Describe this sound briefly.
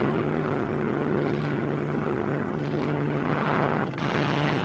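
Bombs exploding one after another, a newsreel's effects track of blasts over a steady low drone of bomber engines.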